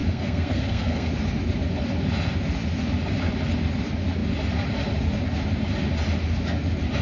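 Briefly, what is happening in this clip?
Freight wagons of a mixed freight train rolling past over a level crossing.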